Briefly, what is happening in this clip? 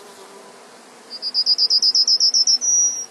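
Insect chirping.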